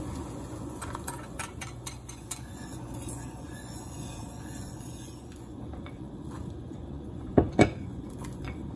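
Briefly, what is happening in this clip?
A metal spoon clinking and scraping against a glass bowl while mixing cornstarch starch water.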